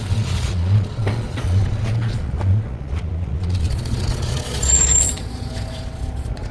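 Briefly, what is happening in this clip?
Rustling and handling noise.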